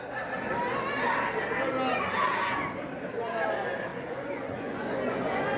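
Crowd chatter: several voices talking and calling out over one another at once, with no one voice standing out.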